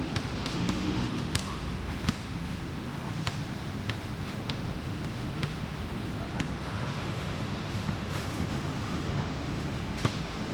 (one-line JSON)
{"title": "玫瑰公園, Banqiao Dist., New Taipei City - walking in the Park", "date": "2011-06-22 17:33:00", "description": "walking in the Park, Children Playground, Basketball court\nSony Hi-MD MZ-RH1 +Sony ECM-MS907", "latitude": "25.02", "longitude": "121.46", "altitude": "14", "timezone": "Asia/Taipei"}